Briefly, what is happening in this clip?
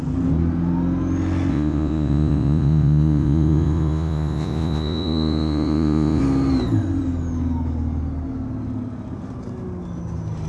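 Alexander Dennis Enviro200 single-deck bus's diesel engine accelerating through its gears, its turbocharger screaming: a high whine rises steeply with each pull and drops sharply when the power comes off, several times over.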